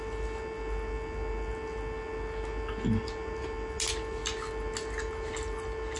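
Steady low electrical hum, with a few faint sharp clicks of crab shell being picked apart by hand a little past the middle, and one short low vocal sound about two and a half seconds in.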